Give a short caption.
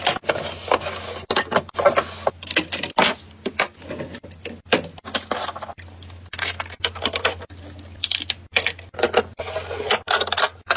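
Long acrylic nails tapping and clicking on plastic makeup packaging and clear acrylic storage drawers, with small plastic items clinking as they are handled: a dense, irregular run of sharp clicks.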